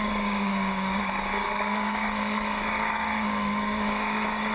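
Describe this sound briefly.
2009 Honda CBR1000RR superbike's inline-four engine under race load, its revs rising and falling several times as the rider accelerates and rolls off the throttle.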